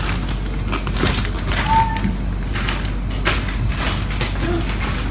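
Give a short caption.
Scattered light clicks, taps and crinkling as small plastic toys and items are handled.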